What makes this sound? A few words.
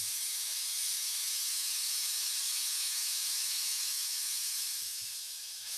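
steam locomotive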